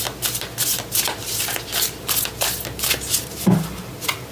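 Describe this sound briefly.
A deck of tarot cards being shuffled by hand: a run of quick crisp card flicks.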